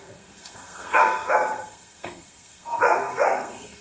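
A dog barking in two quick pairs of short barks, about a second in and again about three seconds in.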